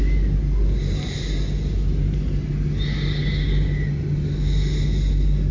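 Steady low hum of a hotel room's background noise, with a single sharp click just after the start and faint high whistling tones that come and go.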